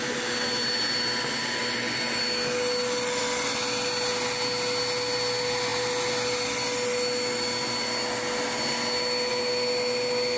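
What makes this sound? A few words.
vacuum cleaner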